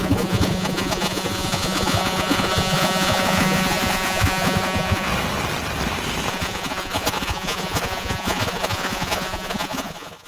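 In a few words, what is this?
rain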